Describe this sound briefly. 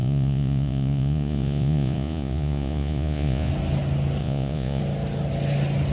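Jet boat engine running as the boat powers up through river rapids.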